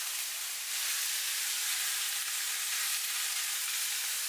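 Crumbled tofu sizzling steadily in a frying pan that is a little too hot, as it is broken up into the pan by hand; the sizzle gets a little louder about a second in.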